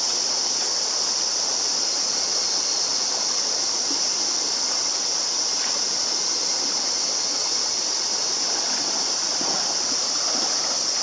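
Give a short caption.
Shallow river running over rocks: a steady, even rush of water, with light splashing from a person wading through the current.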